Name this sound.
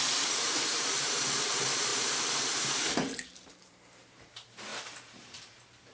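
faucet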